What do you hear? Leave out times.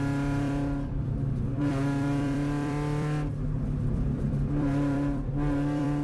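Spec Miata race car's four-cylinder engine heard from inside the cockpit, revving up through the gears with its pitch dropping at each shift and lift, over a steady hiss of tyres on the wet track.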